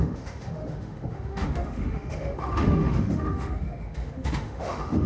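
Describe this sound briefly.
Bowling alley noise: bowling balls rumbling down the lanes and pins crashing.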